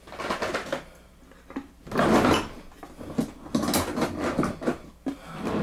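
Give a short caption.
Rummaging through a drawer of hand tools: a run of irregular knocks and metal clatters as tools are shifted about.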